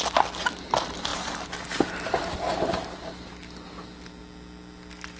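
Plastic accessory bags and cardboard packaging being handled: a few short crinkles and taps in the first half, then only a faint steady hum.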